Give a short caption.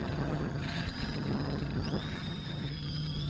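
Quadcopter's electric motors and propellers heard from its onboard camera: a steady buzz with several whining tones that drift up and down as the throttle changes, over a rush of wind and prop wash.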